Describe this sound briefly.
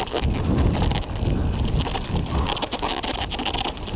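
Mountain bike riding fast down a dirt forest trail: wind rushing over the action camera's microphone together with tyre noise on the dirt, and sharp clicks and knocks as the bike rattles over bumps.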